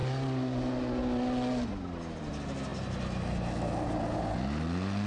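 Turbocharged Z1-engined side-by-side revving hard under throttle while it slides on pavement. The engine note climbs and holds, drops off as the throttle is lifted about two seconds in, then builds again near the end.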